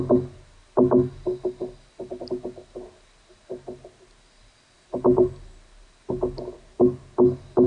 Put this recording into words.
woodpecker morning on the top of pine-tree. recorded with contact microphone